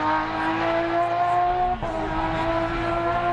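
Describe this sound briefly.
Porsche 997 GT3 rally car's flat-six engine at full throttle.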